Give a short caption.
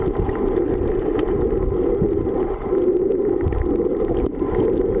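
Steady, muffled underwater water noise picked up by a camera in a waterproof housing.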